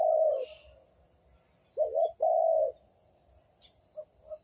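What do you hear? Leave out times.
Banten-type spotted dove (derkuku) cooing.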